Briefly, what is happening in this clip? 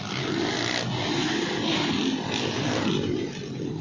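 Dirt bike engines running and revving, their pitch wavering up and down.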